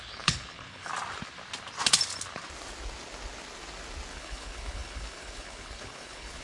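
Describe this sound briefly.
Steady rain hiss.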